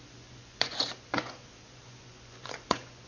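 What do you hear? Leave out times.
Dry, papery onion skin crackling and tearing as a red onion is peeled by hand, in short scattered bursts.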